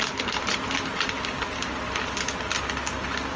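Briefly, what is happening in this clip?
A plastic snack pouch crinkling as it is handled.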